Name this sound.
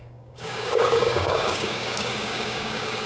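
water filling bottle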